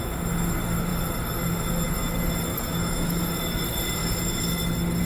Yangmei Station - Soundwalk
Slowly out of the station from the platform, Sony PCM D50 + Soundman OKM II
Taoyuan County, Taiwan